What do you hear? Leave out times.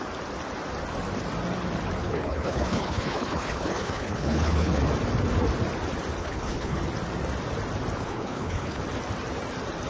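Rushing river water and splashing as a Mahindra Scorpio N SUV drives through a shallow, rocky riverbed, with wind buffeting the microphone.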